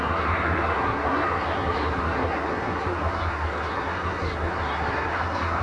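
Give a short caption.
Two ALF-class diesel-electric freight locomotives running light and approaching slowly, their engines giving a low pulsing note.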